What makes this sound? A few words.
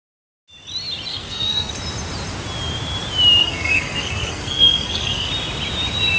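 birds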